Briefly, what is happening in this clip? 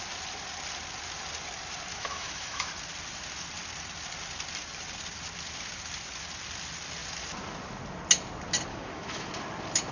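A hotpot simmering on a kerosene heater: a steady sizzling hiss.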